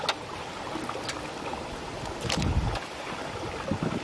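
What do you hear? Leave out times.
Steady rush of running stream water with scattered short splashes and wet clicks from live Siamese spiny eels squirming and being handled in water, and a few low thumps.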